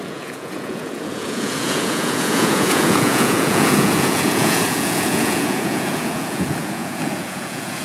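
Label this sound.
ocean wave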